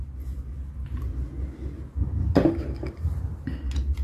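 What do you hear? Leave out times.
Flat-blade screwdriver prying LPG injectors out of a plastic injector rail: a scattering of sharp clicks and taps of metal on plastic.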